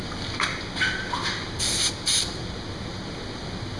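Two quick spritzes from a pump spray bottle about two seconds in, spraying accelerator onto freshly applied CA glue to make it set faster.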